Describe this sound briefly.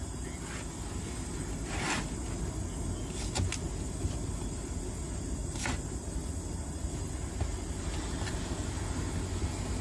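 Kitchen knife chopping green onions on a plastic cutting board.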